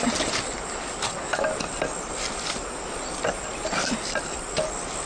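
Cut wooden sticks knocking against one another as they are laid in a pile: a handful of separate sharp wooden clacks, over a steady high insect drone.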